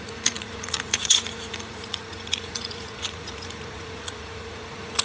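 Plastic-bodied Master Lock 410 lockout padlocks being handled and lined up side by side: a scatter of sharp clicks and knocks, the loudest about a second in and another near the end. A faint steady hum runs underneath.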